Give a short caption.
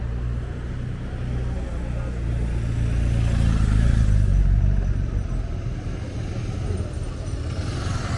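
Street traffic.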